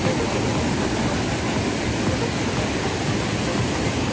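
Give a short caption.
Waterfall and rapids: white water rushing over rock in a steady, loud roar.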